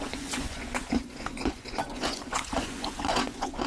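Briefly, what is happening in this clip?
Close-miked chewing of crunchy stir-fried pork cartilage: a dense, irregular run of sharp crunches and bites with wet mouth sounds.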